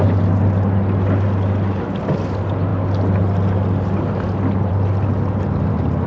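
Steady low motor hum, dipping briefly about one and a half seconds in, over an even haze of water and wind noise.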